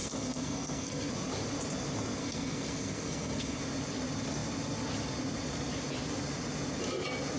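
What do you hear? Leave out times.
Mangetout pods tipped from a bowl into a stainless steel colander and spread out by hand, giving faint light taps and rustles over a steady low hum.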